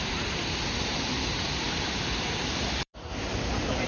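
Steady, even rushing noise with no clear pitch or rhythm. It drops out abruptly for a moment about three seconds in, at an edit, then returns.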